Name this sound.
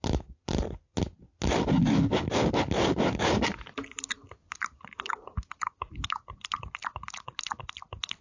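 hands on microphone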